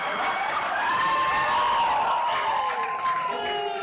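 A theatre audience cheering and shouting loudly, with high whoops rising over the crowd noise, easing a little near the end.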